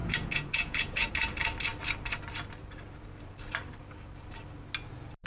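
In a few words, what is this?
nut and bolt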